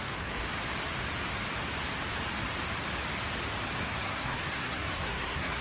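Water pouring over a wide concrete weir and falling into the river pool below: a steady, even rush of falling water.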